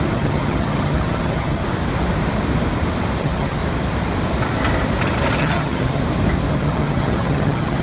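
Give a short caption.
Heavy sea surf breaking over offshore reefs and rocks and washing over a stone harbour wall: a steady, continuous rush of waves with no distinct single crashes.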